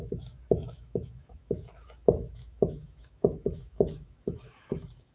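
Marker pen writing on a whiteboard: a quick series of short taps, about three a second, as each stroke strikes the board panel, with a faint scratch of the felt tip between them.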